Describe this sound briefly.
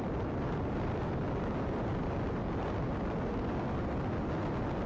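Honda NC750 motorcycle riding at a steady cruising speed, heard as a loud, even rush of wind and road noise on the bike-mounted camera's microphone.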